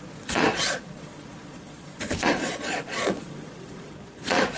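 Kitchen knife slicing saffron milk cap mushrooms on a cutting board: several separate rasping cuts, each the blade going through the firm cap and scraping the board, a second or so apart.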